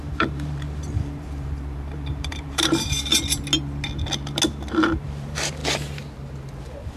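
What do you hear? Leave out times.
Glass grave candles clinking and scraping as they are set down on a stone grave slab.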